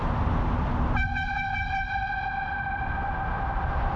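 A single high-pitched tone starts suddenly about a second in and holds for about three seconds, its upper overtones fading while the main pitch carries on, over steady wind rumble on the microphone.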